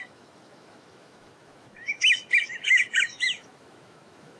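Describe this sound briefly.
American wigeons calling.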